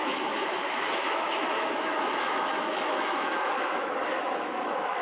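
Boeing 787 airliner's twin turbofan engines running loud and steady as the jet rolls along the runway, a dense rush of engine noise with a faint steady whine through it.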